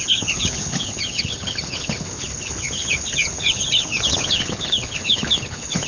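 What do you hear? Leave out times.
A brood of young broiler chicks peeping continuously.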